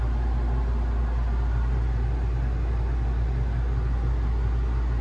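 Steady low rumble and hum inside an enclosed Ferris wheel gondola riding near the top of the wheel, even and unbroken.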